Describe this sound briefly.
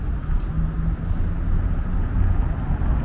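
Street traffic: cars and trucks passing, a steady low rumble of engines and tyres.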